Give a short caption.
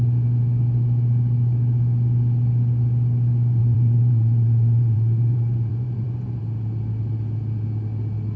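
Cabin drone of an ATR 72-500's Pratt & Whitney PW127 turboprops and propellers in the climb: a loud, steady low hum.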